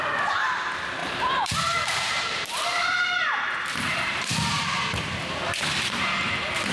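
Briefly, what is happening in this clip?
Women kendo fencers giving long, high, gliding kiai shouts as they attack. Bamboo shinai strike with sharp cracks and bare feet stamp on the wooden gym floor, several times.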